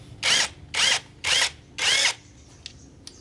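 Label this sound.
power tool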